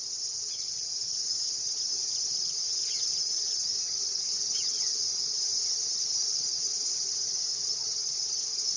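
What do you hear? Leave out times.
Insects buzzing steadily and high-pitched throughout.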